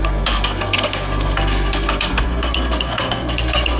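A spoon stirring yogurt in a glazed ceramic bowl, with many irregular clicks and scrapes of the spoon against the bowl.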